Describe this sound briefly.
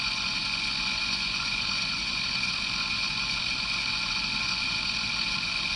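Areal Technology MD2085 85 MB 2.5-inch hard drive, a roughly 3000 rpm drive with glass platters, seeking continuously during a seek-time test.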